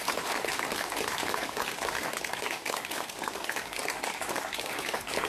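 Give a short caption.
Crowd of primary school children applauding: a long, steady round of dense clapping.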